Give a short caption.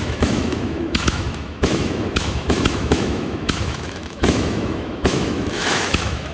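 Consumer aerial fireworks going off in quick succession.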